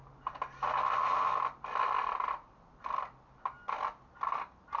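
WPL B-1 1/16-scale RC military truck's electric motor and gearbox whirring in bursts of throttle as it crawls up steps: two longer pushes, then a quick string of short blips. Under load the drivetrain clicks, which the driver takes to be coming from the back of the truck.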